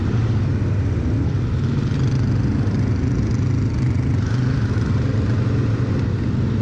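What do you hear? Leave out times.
Quad (ATV) engine running under way off-road.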